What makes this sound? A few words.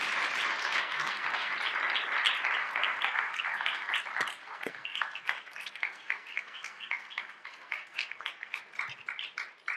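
audience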